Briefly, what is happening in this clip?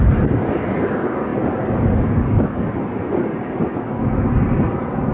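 Boeing 737 airliner taking off.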